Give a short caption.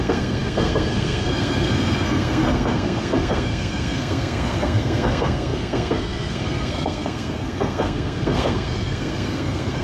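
EU07 electric locomotive approaching and passing at the head of a container freight train.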